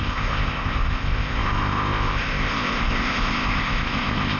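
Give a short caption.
KTM 530 EXC single-cylinder four-stroke dirt-bike engine running while riding, its pitch rising and falling with the throttle, under a steady rush of wind.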